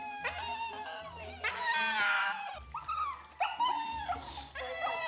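Siberian husky puppies crying and howling, a run of drawn-out whining cries with wavering, falling pitch, several voices overlapping, in distress at being bathed.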